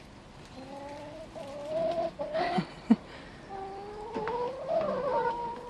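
Hens calling in long, wavering, drawn-out clucks, in two stretches of a couple of seconds each. Two sharp taps come in the short gap between them.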